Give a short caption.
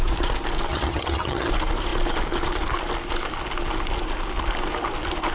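Mountain bike ridden fast over a dry, bumpy dirt singletrack: a continuous rattle and rumble of tyres, chain and frame, with scattered sharp knocks over bumps.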